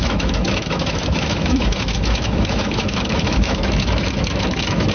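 Heavy rain pelting a car's roof and windows, heard from inside the cabin: a loud, dense patter of drops over a low rumble.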